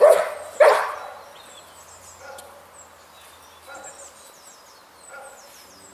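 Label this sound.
dog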